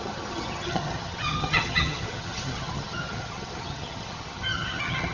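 American black bears calling in short, honking moans that come in clusters about one and a half seconds in and again about four and a half seconds in, along with the low rustle and thud of a bear moving through undergrowth.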